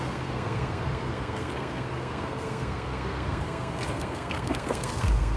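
Steady wash of surf and wind at the shore, with live mullet flapping and splashing in a water-filled plastic bucket; a few sharp slaps of fish on water come between about three and a half and four and a half seconds in, and a low thump comes near the end.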